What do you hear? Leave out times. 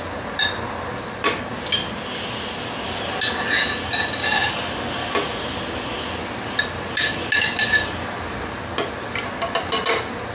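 Metal spoon clinking and scraping against a glass jar while scooping thick yogurt out, in a dozen or more sharp, irregular clinks.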